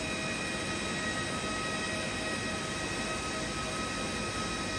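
Steady jet turbine whine from an Airbus A320 on the apron during pushback: several high steady tones over a broad, even rumble, unchanging throughout.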